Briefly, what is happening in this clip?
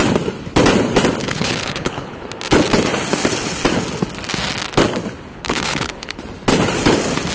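Multi-shot consumer firework cakes firing a dense, unbroken series of shots and bursting breaks.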